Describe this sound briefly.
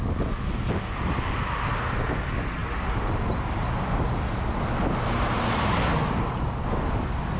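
Road traffic at a city intersection: cars, vans and small box trucks driving past.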